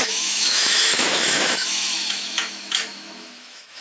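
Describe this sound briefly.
Angle grinder cutting through round steel pipe with a thin cut-off disc: a steady motor whine under a high, hissing grind.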